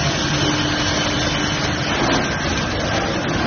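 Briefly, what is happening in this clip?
Kitchen towel paper production line machinery running with a steady mechanical noise.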